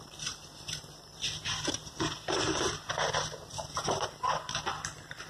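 Notebook paper rustling and crinkling as a hand handles the sheet and turns a page, with scattered small crackles. The rustling is loudest about two seconds in.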